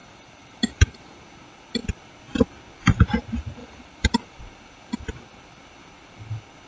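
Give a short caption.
Computer mouse clicking: sharp clicks at irregular intervals, some singly and some in quick pairs or short runs.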